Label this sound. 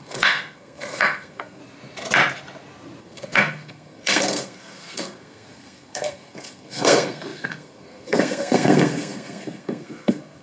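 knife chopping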